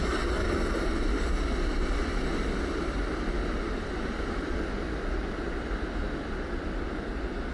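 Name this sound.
ocean surf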